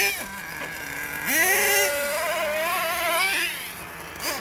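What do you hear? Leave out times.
HPI Savage nitro RC monster truck engine revving up and down over and over as the truck is driven around a dirt track, its pitch rising on the throttle and falling back when it lets off.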